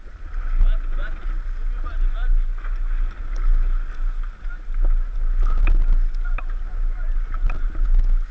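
Raft paddles dipping and splashing in river water, with water lapping against the raft and wind rumbling on the microphone. A few sharper splashes come in the middle.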